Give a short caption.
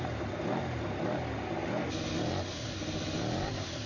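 Ducati Desmosedici MotoGP V4 engine running on the stand.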